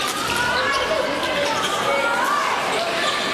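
Badminton rackets hitting shuttlecocks on several courts, heard as scattered sharp cracks. Around them is a steady mix of players' and spectators' voices echoing in a large sports hall.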